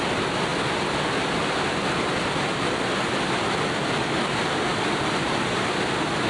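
Trümmelbach Falls, a waterfall plunging through a narrow rock gorge: a steady, loud rush of falling water with no let-up.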